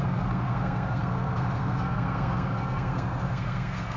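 Case farm tractor's engine running steadily, heard from inside the tractor's cab.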